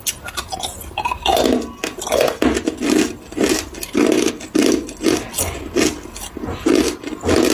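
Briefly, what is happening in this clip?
Hard ice being crunched and chewed in the mouth close to the microphone: rapid, irregular crunches.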